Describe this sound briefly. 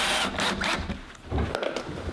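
Cordless drill driving screws through hinges into rough-sawn wooden boards.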